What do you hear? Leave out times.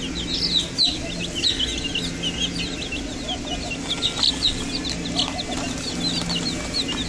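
A flock of domestic chicken chicks peeping continuously.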